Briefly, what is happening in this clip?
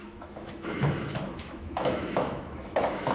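A rapid, irregular series of knocks and bangs against a door in a small room, about a dozen in all.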